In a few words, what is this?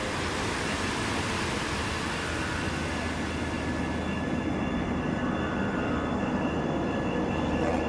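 rumble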